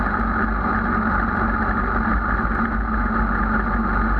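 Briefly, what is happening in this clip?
Motorcycle engine running steadily while riding at road speed.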